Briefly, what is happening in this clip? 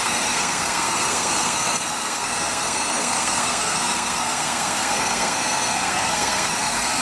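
Handheld heat gun running, a steady rush of blown hot air with a faint fan whine, aimed at plastic drop cloth to shrink it onto a skeleton's arm.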